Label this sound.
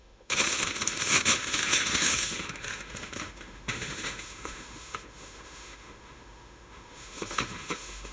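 packing paper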